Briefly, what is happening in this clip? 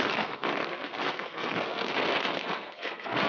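Plastic packaging being torn open and crinkled by hand: irregular bursts of rustling and crackling, broken by short pauses and a few sharp snaps.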